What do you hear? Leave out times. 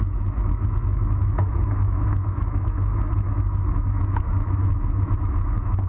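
Steady wind rumble buffeting the microphone of a camera mounted on a road bicycle as it descends at about 30 to 45 km/h.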